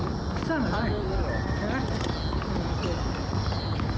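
A few light knocks of tennis balls being hit and bouncing on a hard court, with a voice calling out about a second in and a steady high buzz in the background.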